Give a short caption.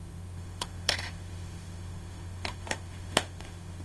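Several sharp clicks and light taps.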